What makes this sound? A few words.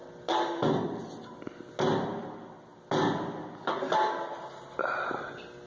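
fuel tank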